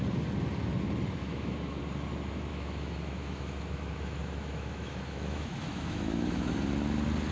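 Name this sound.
diesel train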